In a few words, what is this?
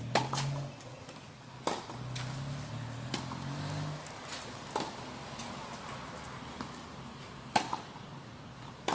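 tennis ball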